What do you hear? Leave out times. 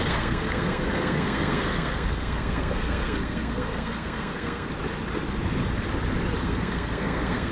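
Steady rush of water along the hull and wind on the microphone aboard a J/111 racing sailboat under sail.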